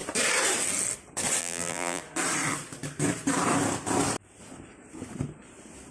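Adhesive tape being pulled off the roll in five loud, harsh strips, each up to about a second long, while a cardboard box is taped shut. After about four and a half seconds it gives way to quieter rustling of cardboard being handled.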